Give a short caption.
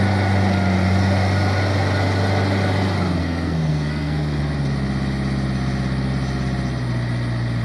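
Yanmar diesel tractor engine running at high revs with its rotary tiller.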